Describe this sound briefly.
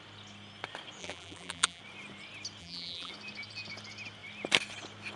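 Pasture ambience: birds chirping over and over above a steady low hum, with a horse trotting up over grass and a few sharp knocks.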